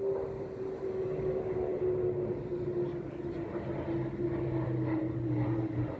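Airbus A400M's four turboprop engines droning as the plane flies low past. A steady propeller tone slides slowly down in pitch as it goes by, and a deeper hum builds from about one and a half seconds in.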